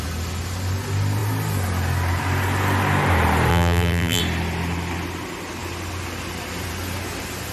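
McLaren GT's twin-turbo V8 driving past close by at low speed, its engine sound swelling and then fading, over the steady low hum of an idling bus.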